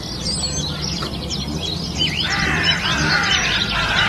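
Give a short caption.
Spring birdsong: several birds singing and calling at once.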